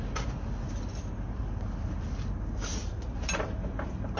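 A few sharp metal clicks and clinks of a wrench on the semi truck's shock absorber mounting bolt, one near the start and several close together near the end, over a steady low rumble.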